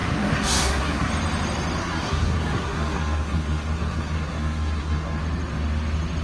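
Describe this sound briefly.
Heavy diesel dump truck engine revving.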